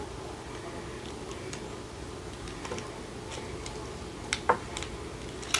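Scattered light clicks and ticks of small metal key-chain hardware being handled as a tassel is fitted onto a key ring. Sharper clicks come about three-quarters of the way through and again near the end.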